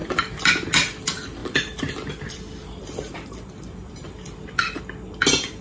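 Metal spoons and forks clinking and scraping against plates during a meal: irregular sharp clicks, several in the first two seconds and a few more near the end.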